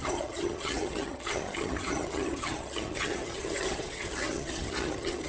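Cow being milked by hand: rhythmic squirts of milk hitting a steel bucket, roughly two a second.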